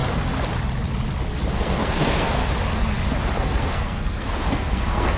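Small waves washing up a sandy beach, a steady surf hiss that swells gently a couple of times, with wind rumbling on the microphone.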